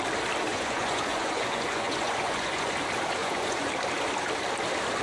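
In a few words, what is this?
stream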